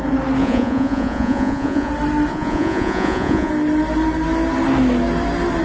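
Ferrari 296 GTS's 120° V6 running at high revs. The engine note wavers, dipping shortly after the start and again near the end, and rising in between.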